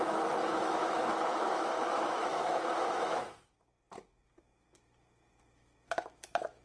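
KitchenAid 2-speed hand blender running steadily on speed 2, its blending arm whipping cold heavy cream in the plastic beaker. The cream is at the soft-peak stage. The motor cuts off about three and a half seconds in, and a few light clicks and knocks follow.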